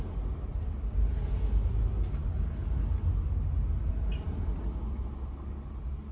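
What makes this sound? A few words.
car interior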